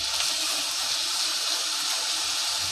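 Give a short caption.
Grated raw potato sizzling in hot oil in a frying pan as it is stirred with a wooden spatula.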